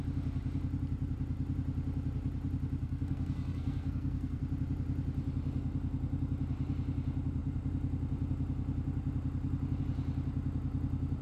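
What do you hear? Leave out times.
Honda Interceptor VTEC's V4 engine running at a steady, even note, with no change in revs.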